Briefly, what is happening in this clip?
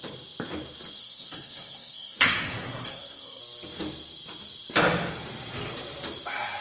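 Knocks and clunks from a heavy skid steer tire being handled on a tire-changing machine.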